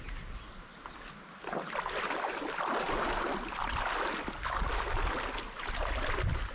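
Small waves lapping and splashing against a rocky lakeshore, coming and going. There is a dull thump about six and a half seconds in.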